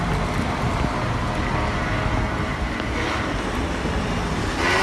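Street ambience while walking: wind buffeting the microphone over a steady hum of city traffic. A voice starts up near the end.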